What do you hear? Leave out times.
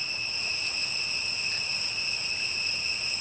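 Forest insects singing in a steady, unbroken high tone over a running stream.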